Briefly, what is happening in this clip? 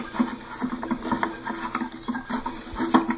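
Old Sloan FlushMate pressure-assist cartridge being turned slowly with the handles of channel lock pliers to work it loose: irregular plastic clicking and scraping.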